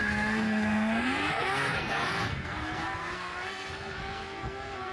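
1997 Yamaha Mountain Max snowmobile's three-cylinder two-stroke engine running at a steady pitch, then revving up about a second in as the sled takes off uphill. After that it settles to a steadier note that grows fainter as the sled climbs away.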